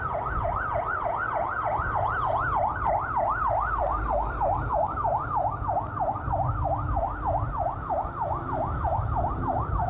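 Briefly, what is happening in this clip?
An emergency vehicle's siren yelping, its pitch sweeping rapidly up and down.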